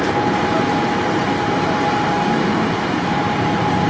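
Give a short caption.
Steady street noise of idling vehicle engines.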